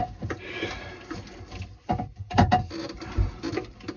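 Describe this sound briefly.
Handling noise from an old metal alarm control panel being dismantled: scattered clicks, knocks and rustles as bundled alarm cables and the circuit board tray are moved against the steel enclosure.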